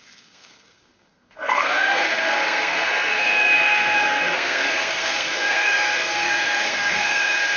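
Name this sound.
vacuum cleaner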